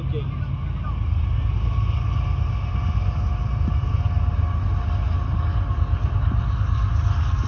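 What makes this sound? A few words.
wind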